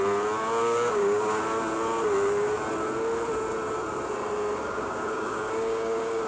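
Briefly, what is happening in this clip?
Racing superbike inline-four engine heard from an onboard camera.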